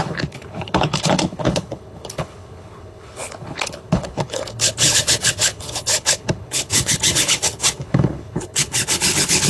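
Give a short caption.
Powered screwdriver driving screws through rubber feet into the bottom of a plastic junction box, in several runs of rapid, evenly spaced pulses with short pauses between.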